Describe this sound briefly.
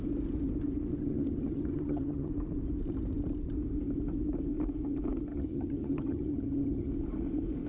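Wind rushing over the microphone of a bicycle-mounted camera while riding, with tyre and road rumble: a loud, steady low drone with faint scattered rattles.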